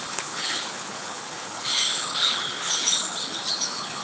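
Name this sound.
bird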